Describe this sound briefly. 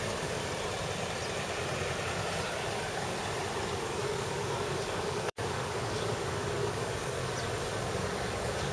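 Steady outdoor background noise.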